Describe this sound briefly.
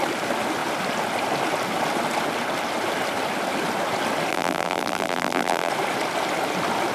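Shallow, rocky river flowing and splashing over stones: a steady, even rush of water with no breaks.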